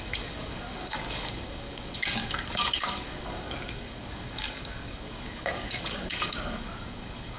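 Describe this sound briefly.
Metal ladle clinking and scraping against the inside of a metal pressure-cooker pot as thick vegetable soup is scooped out, with soup dripping and splashing off the ladle.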